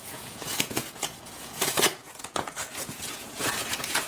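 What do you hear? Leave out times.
Paper and cardboard packaging being unwrapped and handled by hand: irregular rustling, crinkling and tearing.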